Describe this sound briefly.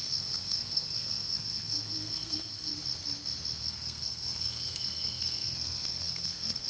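A chorus of insects trilling without a break, high-pitched and fast-pulsing, with a few faint short calls now and then beneath it.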